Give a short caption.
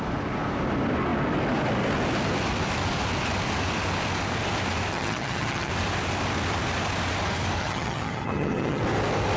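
E5-series Shinkansen with E3-series Tsubasa cars coupled behind, running through a station at high speed: a steady rushing roar of air and wheels.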